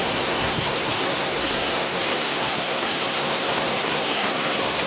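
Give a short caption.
Nachi Falls, a tall waterfall, sending out an even, steady rush of falling water with no change in level, a hiss weighted toward the high end.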